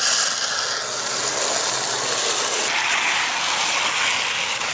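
Shovels scraping mud and storm debris across wet asphalt: a continuous rough scraping that shifts lower in tone about two and a half seconds in.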